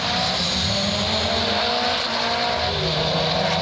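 Two drag cars at full throttle down the strip: the turbocharged 4G63 of a Mitsubishi Eclipse GSX and an Evo, engine pitch climbing, dropping at a gear change about three seconds in and climbing again.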